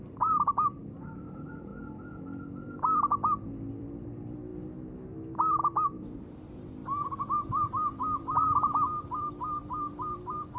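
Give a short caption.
Zebra dove (perkutut) calls.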